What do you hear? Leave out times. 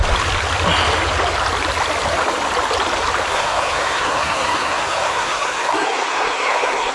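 River current rippling steadily past the bank over a shallow stretch.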